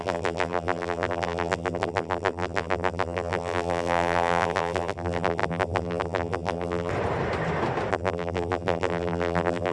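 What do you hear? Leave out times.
Running noise of a miniature railway train heard from on board: a steady rumble and rattle of the wheels on the track, with faint clicks throughout.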